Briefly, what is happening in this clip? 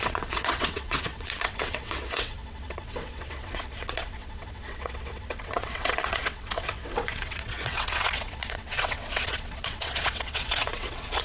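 A sheet of paper crinkling and crackling in short bursts of ticks as it is folded and creased by hand, over a steady low hum.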